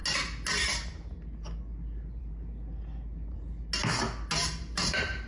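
A utensil clinking and scraping against a wok and ceramic bowls as stir-fried filling is scooped out: three sharp clinks at the start, a quiet gap of about three seconds, then four more clinks, the last one ringing on.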